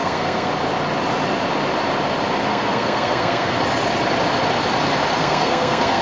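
MAN coach driving slowly on a factory floor, its diesel engine running with a steady noise that grows slightly louder toward the end.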